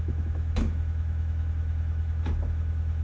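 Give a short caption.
Skid steer engine idling steadily, with scattered knocks and cracks.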